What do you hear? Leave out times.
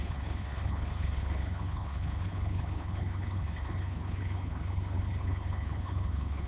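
1929 Ford Model A pickup's four-cylinder flathead engine idling steadily.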